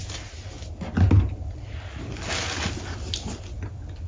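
Handling noise from a leather shoulder bag being moved: a soft knock a little over a second in, then a brief rustle.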